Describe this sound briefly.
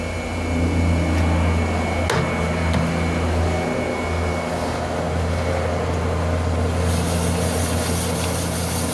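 Electric potter's wheel running with a steady motor hum and a faint regular pulse.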